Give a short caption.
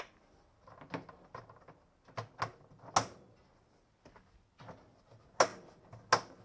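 Plastic top of a washing machine's tub being clipped back on: a string of irregular sharp plastic clicks and knocks.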